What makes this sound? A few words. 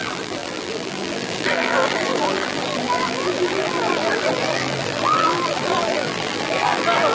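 pool water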